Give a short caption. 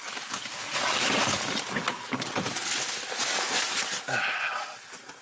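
Gear being handled at a pickup truck: rustling of clothing and a backpack, footsteps on gravel, and scattered clicks and knocks.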